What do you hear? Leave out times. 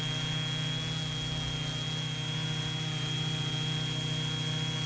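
Six Sunnysky V3508 580Kv brushless motors of an FY690 hexacopter spinning their propellers in a hover: a steady, loud drone with a thin high whine on top, heard from the camera mounted on the frame.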